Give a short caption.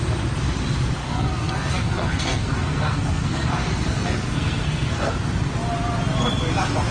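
Steady motorbike and street traffic noise with a continuous low rumble, with snatches of background talk.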